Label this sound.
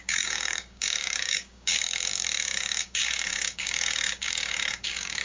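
noise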